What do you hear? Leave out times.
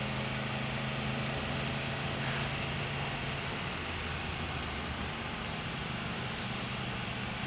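Yamaha MT-10's crossplane inline-four engine running at a steady cruise.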